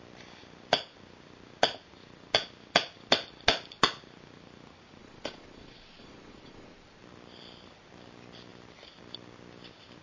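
A quickening run of about eight sharp taps over four seconds, then a few fainter ones, as a baby bangs a small hand-held object. Under them, a faint low purring hum comes and goes.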